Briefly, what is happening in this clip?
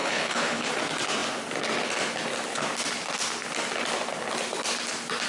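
Crinkling and crackling of a plastic soft-bait package being handled.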